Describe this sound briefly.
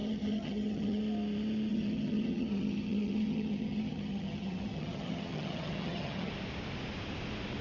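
Prostock pulling tractor's turbo diesel engine at full power during a pull.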